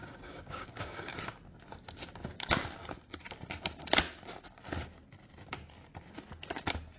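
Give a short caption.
A clear plastic blister pack being cut and prised open and pulled apart from its card backing: irregular crackles, clicks and tearing of stiff plastic.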